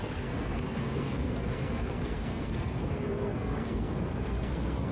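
Steady low rumble of a moving city bus heard from inside the passenger cabin: engine and road noise with no sudden changes.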